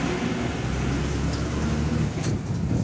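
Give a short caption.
Moving vehicle's engine and road noise: a continuous low rumble.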